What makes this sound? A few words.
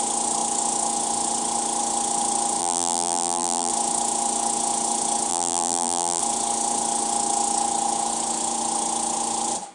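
pump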